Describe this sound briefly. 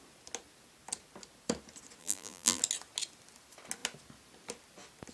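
Snap-off craft knife blade shaving and scraping along a plastic K'nex rod, trimming it down: a string of short, irregular clicks and scrapes as slivers of plastic come away.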